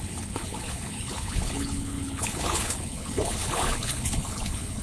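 Water splashing and sloshing lightly as people swim and wade through a river, over a steady low rumble, with a few brief splashes in the middle.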